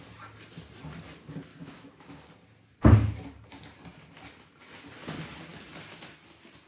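Cardboard box and plastic wrapping rustling as a boxed shield is worked out of its packaging, with one sudden loud thump about three seconds in.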